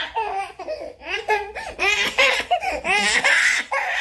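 A one-year-old baby laughing in a string of short, high-pitched bursts that rise and fall in pitch.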